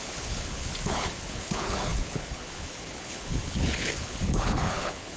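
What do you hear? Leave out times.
Pond underlay fabric rustling and scuffing in irregular short bursts as it is handled and pressed into the hole.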